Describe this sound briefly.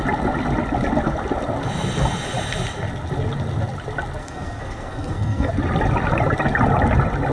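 Scuba diver's regulator breathing, heard through an underwater camera housing.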